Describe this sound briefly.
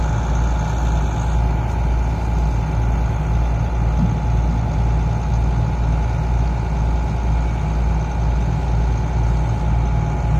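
Heavy diesel farm-machinery engine running steadily.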